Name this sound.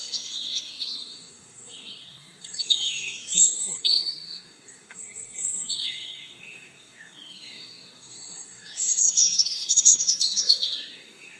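bird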